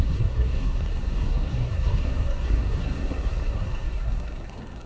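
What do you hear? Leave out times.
Wind buffeting the microphone of a camera carried on a moving bicycle: a steady low rush.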